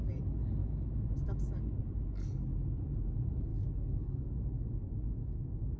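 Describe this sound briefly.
Steady low rumble of a car driving along a road, heard from inside the cabin.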